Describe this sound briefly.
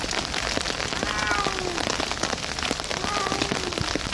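Heavy rain pattering on leaves.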